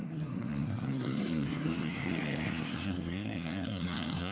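Several motocross bike engines revving, their pitch rising and falling as the riders work the throttle and shift.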